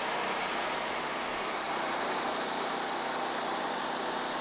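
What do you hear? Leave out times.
Wood-Mizer LT15 band sawmill running under load, its engine driving the band blade through a locust log in one long, steady cut.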